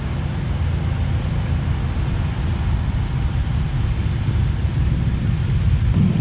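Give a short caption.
A vehicle engine running at a steady speed, its pitch wavering a little.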